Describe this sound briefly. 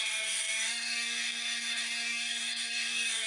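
Cordless drill boring a hole through a stainless steel knife tang held in a vise: a steady motor whine that shifts slightly in pitch a few times.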